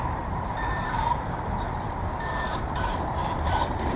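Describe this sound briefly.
Electric motor of a radio-controlled 2wd Slash car whining in short spurts of throttle as the car drives across asphalt, over a steady low outdoor rumble.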